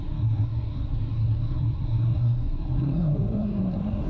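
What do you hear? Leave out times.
The 2006 Audi B7 RS4's V8, running through a straight-piped exhaust with the centre silencer removed and the rear flaps held open, pulling hard through the gears.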